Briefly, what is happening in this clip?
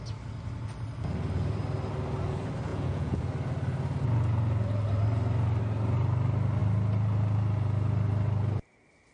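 A vehicle driving on a dirt track.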